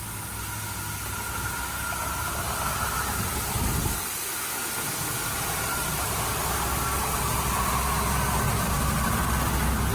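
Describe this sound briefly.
Washworld Razor Edge touchless car wash machine spraying a car during its pre-soak cycle: a steady hiss of spray over the low running of the machine's pumps.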